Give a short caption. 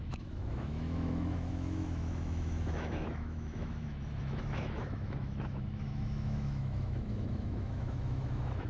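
Quad bike engine running under riding load, its pitch rising and falling with the throttle.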